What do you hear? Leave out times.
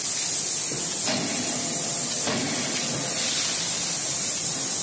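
Hot-forging line machinery running.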